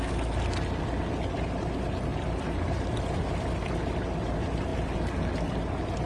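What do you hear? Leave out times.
Fishing boat's engine running steadily with water washing against the hull.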